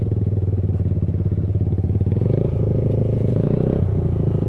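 125cc single-cylinder minibike engine running at low revs on a slow trail ride. The note is steady, with small throttle changes about two and a half and four seconds in.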